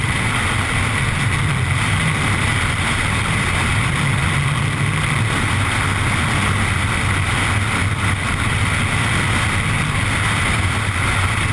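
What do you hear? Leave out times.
Gravity racing cart (carrilana) rolling fast downhill on asphalt: a steady rush of wind on the microphone over the rumble of the wheels and chassis on the road.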